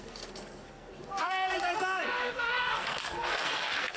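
A voice shouting at the slalom start, a quick run of rising and falling calls about one and a half seconds in, then fainter calls. Near the end comes a steady hiss of slalom skis scraping over hard snow.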